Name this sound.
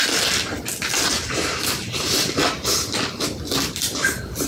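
lettuce chewing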